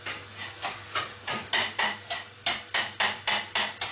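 A spoon knocking against a stainless steel pot while stirring sautéing onions, a regular clinking at about three strikes a second.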